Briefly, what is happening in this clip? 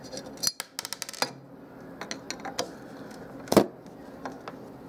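Screwdriver clicking and scraping on small steel screws and a car stereo's sheet-metal case as the screws are backed out.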